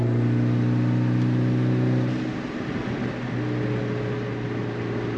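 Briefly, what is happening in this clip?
Turbocharged four-cylinder engine of a Mitsubishi Lancer Evolution X with a full titanium exhaust, heard from inside the cabin while driving. The engine note climbs slowly under throttle.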